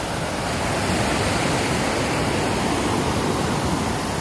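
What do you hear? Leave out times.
Small ocean waves breaking and washing up onto a sandy beach.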